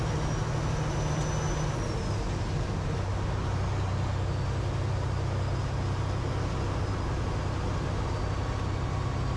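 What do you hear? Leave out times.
Semi truck's diesel engine droning steadily under way, heard from inside the cab with road noise.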